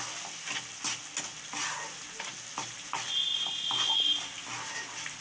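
Wooden spatula stirring and scraping grated ash gourd and sugar around a nonstick kadai in irregular strokes, the wet mixture bubbling on the heat as the sugar melts. A brief steady high tone sounds for about a second midway.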